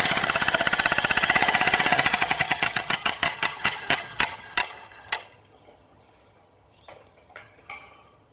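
Electric jackhammer (demolition hammer) chiselling a concrete footing with rapid, even blows; the blows then slow down and die away about four and a half seconds in, and a few light knocks follow.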